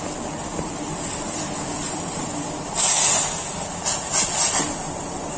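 Tea boiling in a steel saucepan: a steady hiss of bubbling, with a louder hissing surge about two and a half seconds in and a few shorter bursts of it around four to five seconds.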